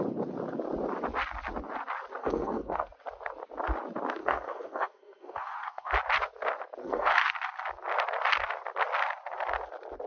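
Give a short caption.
Footsteps crunching steadily on a rocky gravel-and-dirt trail, with occasional low rumbles on the microphone.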